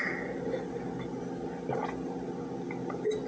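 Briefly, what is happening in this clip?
A person sipping a drink from a glass jar and swallowing, over a steady low hum.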